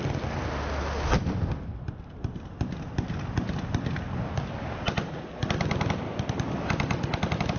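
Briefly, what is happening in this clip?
Massed automatic fire from many machine guns on a firing line, a dense continuous rattle of overlapping bursts.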